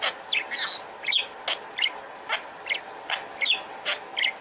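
Budgerigar chattering: a rapid run of short chirps mixed with sharp clicks, about three a second.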